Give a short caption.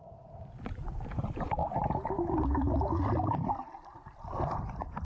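Action camera plunging under the lake surface with a splash.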